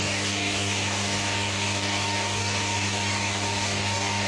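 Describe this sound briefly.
Steady electrical hum with an even hiss above it, inside an enclosed, climate-controlled Ferris wheel cabin.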